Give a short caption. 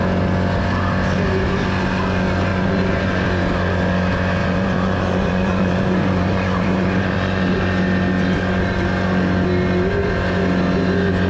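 Single-cylinder four-stroke ATV engine running at a steady cruising speed.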